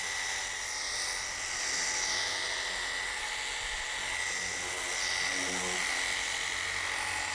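Wosai MX-001 battery high-pressure washer running, its motor-driven pump giving a steady high whine over the hiss of the water jet, spraying through the more powerful jet nozzle.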